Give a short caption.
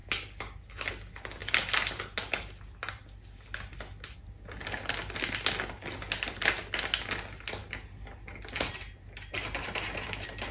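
Plastic packet of brownie powder crinkling and rustling faintly as it is opened and its powder poured and shaken out into a bowl, with scattered small clicks and taps.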